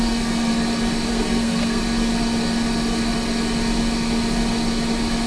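Macintosh SE/30 running with its original cooling fan: a steady droning motor hum, one strong low tone with several fainter steady tones above it, over airflow noise.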